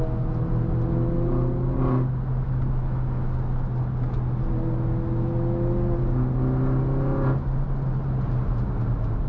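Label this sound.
car engine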